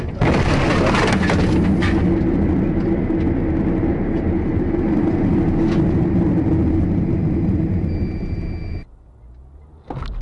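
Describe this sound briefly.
Vehicle running noise heard from inside the cab.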